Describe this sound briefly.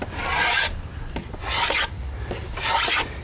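Hand plane shaving a spruce oar shaft, knocking the corners off the eight-sided shaft to round it.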